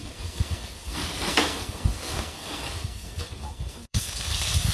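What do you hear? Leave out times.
Crinkling rustle of a large woven plastic sack being handled and spread open.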